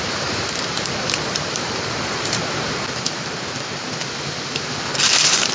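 Piping bag being squeezed to pipe buttercream rosettes: faint rustling and small ticks from the bag, with one louder rustle lasting about half a second, about five seconds in.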